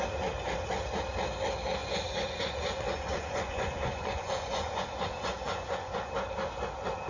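Steam excursion train pulling away: rapid, even exhaust beats from the steam locomotive over a steady engine rumble, slowly getting quieter.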